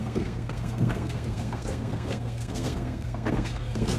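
Footsteps of hard boot heels on a hard floor: a few irregular knocks about a second apart, over a steady low hum.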